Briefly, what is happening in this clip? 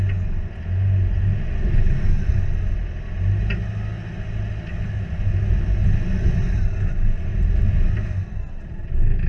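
Four-wheel drive's engine working in low gear as it crawls up a rocky track, its pitch and level rising and falling with the throttle. Knocks and clatter from the vehicle bouncing over the rocks.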